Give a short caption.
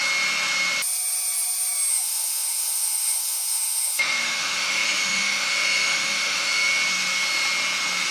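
Spindle sander running with a steady high whine while a wooden guitar headstock is sanded against its drum.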